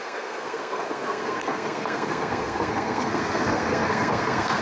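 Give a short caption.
USATC S160 2-8-0 steam locomotive passing while hauling a train of coaches.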